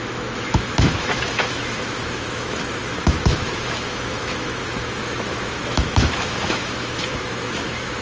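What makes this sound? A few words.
punching bag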